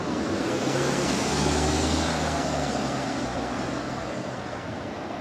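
A train running past: a rushing noise with a low hum that swells to a peak about one and a half seconds in and then fades.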